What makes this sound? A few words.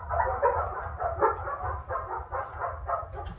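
dog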